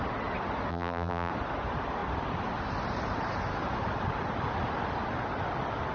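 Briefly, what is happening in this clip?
Steady, even hum of road traffic, with no distinct events standing out.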